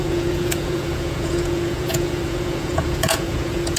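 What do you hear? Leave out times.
A small hand tool scraping across the wood-burned surface of a red oak plaque, taking off a tiny thin layer of scorched wood.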